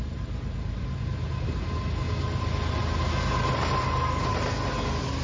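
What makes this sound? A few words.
freight train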